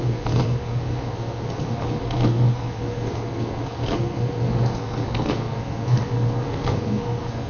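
Scattered clicks of a computer keyboard, irregular and roughly one a second at most, over a steady low hum.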